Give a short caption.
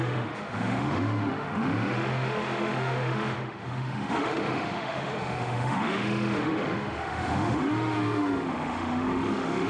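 Monster truck's big-block V8 engine revving hard.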